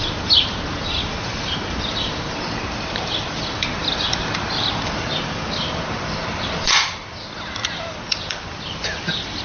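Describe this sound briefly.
Aluminium Miller Lite beer cans cracked open by their pull tabs.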